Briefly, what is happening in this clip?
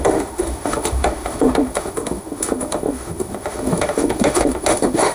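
A hand tool scraping and clicking in a small hole in a plastic model-boat hull, enlarging it so the rudder push rod moves freely. The strokes are irregular and short.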